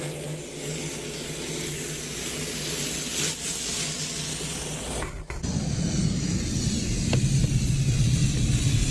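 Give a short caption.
Masking tape being peeled off a freshly painted non-skid deck.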